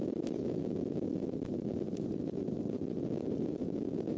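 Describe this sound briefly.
Steady wind rushing over the eagle-nest camera's microphone, an even noise with no distinct calls, plus a few faint ticks.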